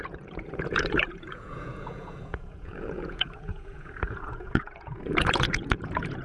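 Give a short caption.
A scuba diver breathing through a regulator, heard underwater.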